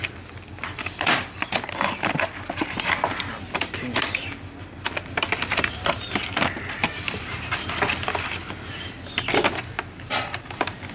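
Stiff clear-plastic blister packaging crackling and clicking as hands flex and pry it open, in irregular sharp clicks with the loudest a little over half a second in.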